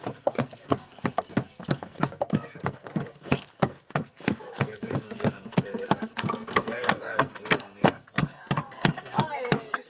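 Wooden hand rammer tamping moist earth inside timber formwork for a rammed-earth (tapial) wall: a quick, irregular run of strikes, about four a second.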